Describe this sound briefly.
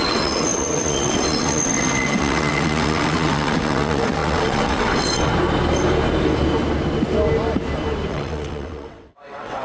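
An Irish Rail diesel multiple-unit railcar approaching and running past, its diesel engine and wheels growing steadily louder until it is close.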